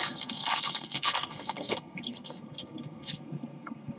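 A hockey card pack's wrapper being torn open and crinkled by hand. The dense crinkling fills the first two seconds, then thins to a few scattered crinkles and clicks.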